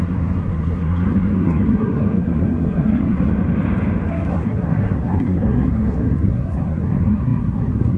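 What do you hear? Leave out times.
Jet airliner engines at takeoff thrust, heard across open water.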